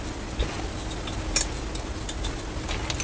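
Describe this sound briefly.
Small, sharp metallic clicks at irregular intervals as a Torx screwdriver turns out the screws holding the blower motor on an Eberspächer diesel parking heater.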